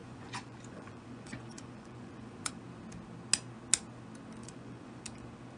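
A steel pick clicking and scraping against the small metal plug of an Elzett magnetic rotor lock cylinder while prying at a side cover that won't come off. The clicks are short and irregular, and the two sharpest come about three and three and a half seconds in.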